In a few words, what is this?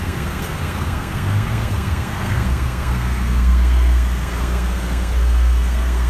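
car engine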